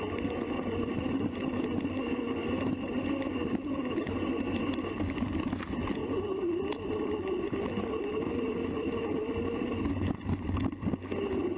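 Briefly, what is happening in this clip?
Motor of an off-road bike being ridden hard along a forest single track, its pitch rising and falling with the throttle, with short knocks from bumps in the trail.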